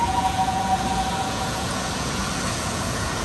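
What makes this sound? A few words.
siren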